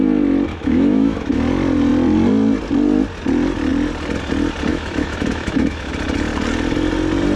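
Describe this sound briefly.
300 cc two-stroke enduro motorcycle riding off-road, the engine revving up and down as the throttle is worked on and off.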